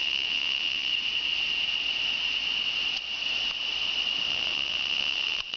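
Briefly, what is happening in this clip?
Evening chorus of tropical jungle insects.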